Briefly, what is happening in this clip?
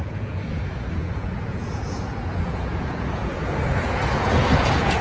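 Street traffic.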